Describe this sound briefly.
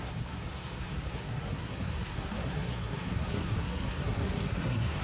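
Motorbike being ridden along a road: a low rumble of wind on the microphone and road noise, growing gradually louder.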